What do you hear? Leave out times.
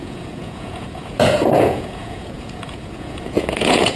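Scissors cutting a clear plastic bag.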